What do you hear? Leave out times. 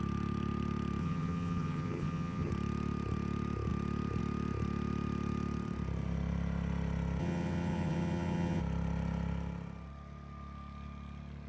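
Small gasoline engine of a rear-tine rototiller running steadily under load as it churns weedy ground.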